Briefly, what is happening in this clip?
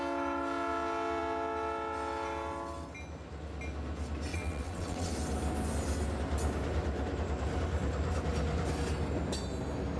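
Diesel locomotive air horn on Texas Rock Crushers locomotives 103 and 101 sounding the grade-crossing pattern.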